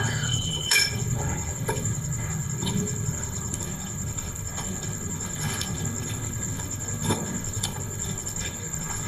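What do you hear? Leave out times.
A spoon stirring thick gram-flour batter in a glass bowl.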